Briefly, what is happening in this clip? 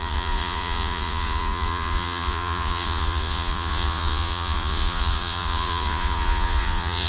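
Racing kart engine at full throttle heard from the driver's seat, with wind noise on the helmet-mounted microphone.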